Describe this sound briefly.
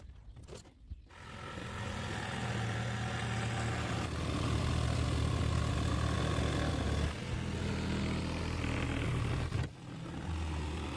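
Corded jigsaw running and cutting through wooden boards. It cuts in three long runs.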